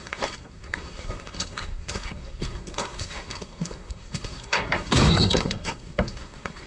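Scattered metal clanks and knocks from a truck's receiver-mounted winch being unhooked and worked loose, with one heavy clunk about four and a half seconds in.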